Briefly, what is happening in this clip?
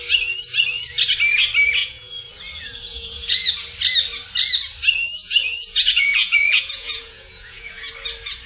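Icterine warbler singing.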